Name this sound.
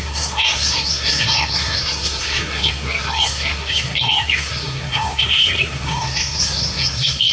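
birds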